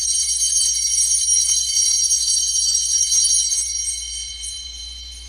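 Altar bells (sanctus bells) shaken repeatedly, a bright high jingling ring that dies away near the end, marking the elevation of the consecrated chalice.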